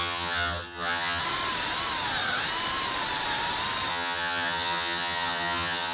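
Tiny whoop FPV drone's small motors and propellers whining loudly, rising at the start, then the pitch wavering up and down with the throttle, with one short sharp dip a little under a second in.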